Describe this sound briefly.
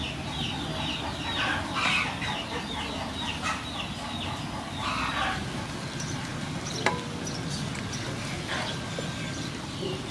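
Chickens clucking repeatedly, with one sharp click late on.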